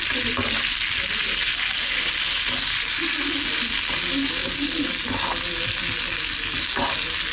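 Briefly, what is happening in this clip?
Trout pieces sizzling steadily as they pan-fry in melted butter in a nonstick skillet. A metal spoon clinks and scrapes against the pan several times as it bastes them.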